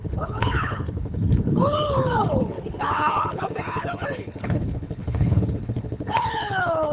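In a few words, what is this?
voices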